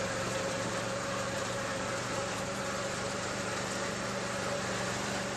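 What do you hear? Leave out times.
Cub Cadet RZT zero-turn riding mower's engine running steadily while it drives across a lawn towing a sprayer cart.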